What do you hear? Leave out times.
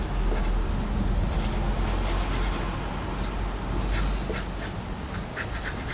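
Felt-tip highlighter scratching across paper in many short back-and-forth strokes as a star is coloured in.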